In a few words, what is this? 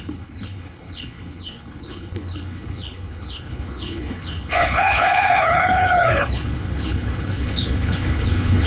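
rooster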